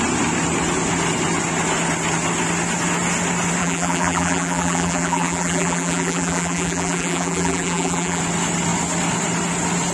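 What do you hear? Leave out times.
Iseki HC80P combine harvester running steadily as it cuts and threshes rice: a constant engine drone with a steady hum.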